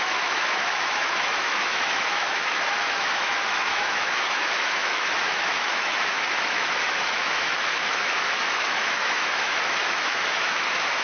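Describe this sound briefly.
Audience applauding steadily and without a break.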